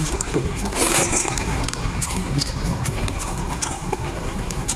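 Close-up mouth sounds of someone chewing braised meat: wet chewing, sucking and lip smacks, several short clicks a second.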